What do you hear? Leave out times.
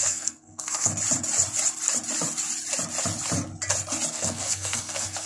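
Control knobs of a countertop electric oven being turned and a button pressed: irregular small clicks and rubbing of plastic and metal.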